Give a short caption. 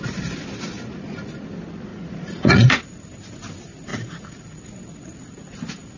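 Electric drill spinning a small wire cup brush against a metal rifle part, scouring its surface clean.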